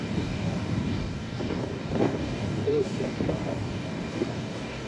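Steady low rumble of wind and lake water washing against shoreline rocks, with a few brief faint sounds about two to three seconds in.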